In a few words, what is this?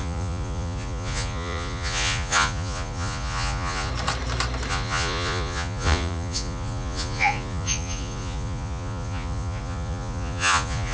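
handling noise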